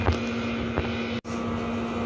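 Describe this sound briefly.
A steady electrical appliance hum with several fixed tones fills a small kitchen, broken by occasional short clicks and knocks of kitchen items being handled.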